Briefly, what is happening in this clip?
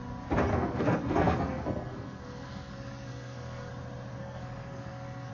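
Caterpillar hydraulic excavator's diesel engine running steadily as the boom and bucket move.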